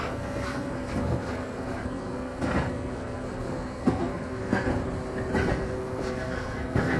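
JR 115-series electric multiple unit heard from inside its motor car KuMoHa 115-320 while running: a steady rumble with the hum of its MT54 traction motors and gearing. The wheels click over rail joints several times at uneven spacing.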